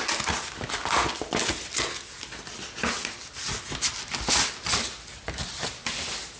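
Cardboard comic mailer being handled and torn open by hand: scattered rustles and knocks of paper and cardboard, with a short tearing sound about four seconds in.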